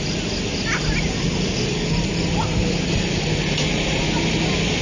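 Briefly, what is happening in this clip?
Outdoor rural background.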